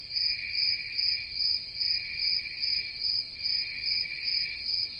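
Insects chirping in a pulsing chorus, about three chirps a second, over a steadier, lower insect trill.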